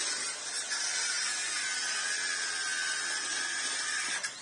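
A construction power tool running with a steady high whine that slowly drops in pitch over a dense hiss, broken by a sharp click and a brief dip near the end.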